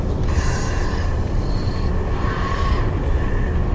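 Steady low rumble of a passenger vehicle, heard from inside the passenger cabin.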